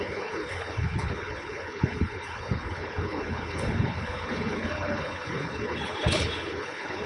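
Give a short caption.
Steady road-traffic noise with passing rumbles.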